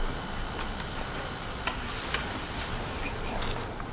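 Ticking of an analog game clock on the table by the checkerboard, with a few sharp, unevenly spaced ticks over a low background hum and a low thump just after the start.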